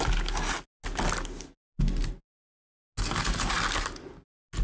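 Hands handling Topps Chrome trading cards and packs, the card stock rustling and sliding in several short bursts with silent gaps between them.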